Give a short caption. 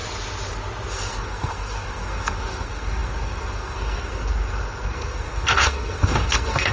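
Sheets of craft paper and small paper die-cuts being handled and slid on a cutting mat: soft rustles and a light tap.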